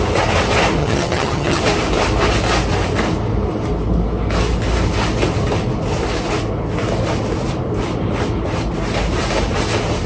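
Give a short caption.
Shaving brush scrubbing and swirling Cella shaving-soap lather on a bearded face.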